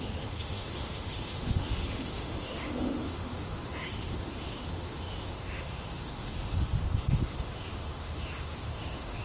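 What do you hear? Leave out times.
An insect's steady, pulsing high trill runs throughout.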